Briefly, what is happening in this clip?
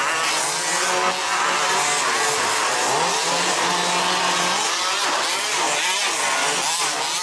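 Several 1/5-scale petrol RC race cars at once, their small two-stroke engines buzzing at high revs. The pitch rises and falls over and over as the cars accelerate and brake, and the engines overlap into a steady din.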